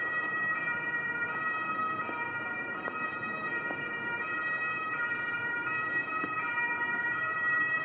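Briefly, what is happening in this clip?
Two-tone siren of an emergency vehicle, its note switching back and forth between two pitches over distant city noise.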